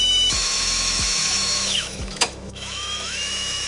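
Hilti SF 4-A22 cordless drill drilling through a metal distribution board: a steady motor whine that drops a step about half a second in and winds down around two seconds in. A sharp click follows, then the motor spins back up, rising in pitch near the end.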